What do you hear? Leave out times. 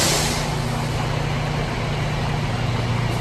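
Fire engine's diesel engine running as it reverses, its backup alarm beeping steadily.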